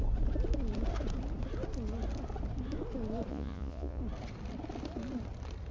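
Pigeons cooing over and over, several overlapping rising-and-falling coos, over a low steady background rumble.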